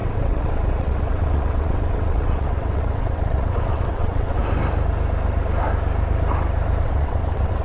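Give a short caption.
Triumph Tiger Explorer 1200 on the move.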